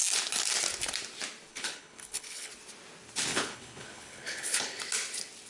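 Foil booster-pack wrapper crinkling in the hands for about a second and a half, then trading cards being slid and flicked through one by one, with a few separate soft rustles and clicks.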